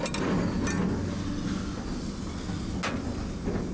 Sound effects > Objects / House appliances
Junkyard Foley and FX Percs (Metal, Clanks, Scrapes, Bangs, Scrap, and Machines) 93
Ambience, Atmosphere, Bang, Bash, Clang, Clank, Dump, dumping, dumpster, FX, garbage, Junk, Junkyard, Machine, Metal, Metallic, Perc, Percussion, rattle, Robotic, scrape, Smash, trash, tube, waste